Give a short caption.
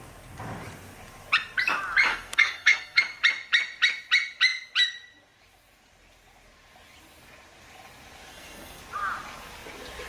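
White-tailed eagle calling.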